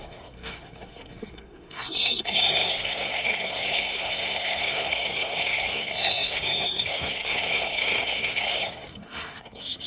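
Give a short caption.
Seeds pouring from a plastic jug through a cut-bottle funnel into a plastic-bottle bird feeder.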